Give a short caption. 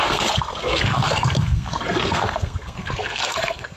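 Splashing of someone wading through shallow seawater on a reef at night.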